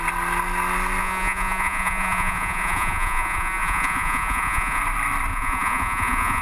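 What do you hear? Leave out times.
1960 Cooper T-52 Formula Junior engine at racing speed, heard from the cockpit. The engine note climbs and falls as the car accelerates and lifts through the corners.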